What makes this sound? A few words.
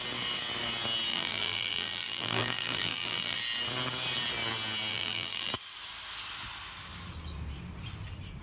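angle grinder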